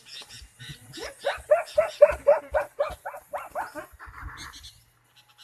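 An animal calling: a quick series of about a dozen short, harsh rising notes, roughly four a second, fading out after about four seconds.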